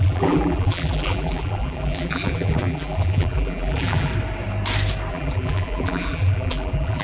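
Light, scattered clicks and taps of plastic interlocking toy pieces being handled and pressed together, a few each second or two, over a faint steady hum.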